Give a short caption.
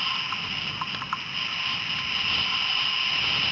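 Skis running and scraping over packed snow, with wind rushing over a helmet-mounted camera microphone as the skier descends.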